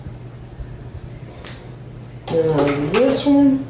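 A woman's short two-part wordless vocal sound, like an "mm-hmm", about two and a half seconds in, its pitch rising into the second part. It comes after a single sharp click about one and a half seconds in.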